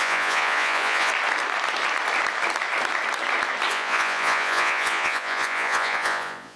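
Audience applauding: many hands clapping steadily, dying away about six seconds in.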